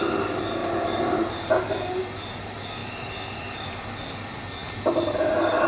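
Night insects, crickets among them, trilling steadily in a high pulsing chorus. Underneath, howler monkeys keep up a faint, low howling, which begins to swell into a louder roar near the end.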